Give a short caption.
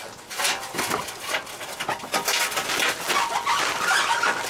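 Dirt bike being wheeled backwards out of a van and down a metal loading ramp.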